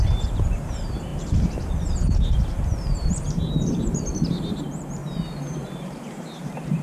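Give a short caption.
Birds chirping and calling in the roadside trees: many short, high notes, some sliding down in pitch.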